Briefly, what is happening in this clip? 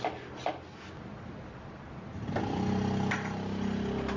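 Footsteps on concrete in two short runs of sharp clicks.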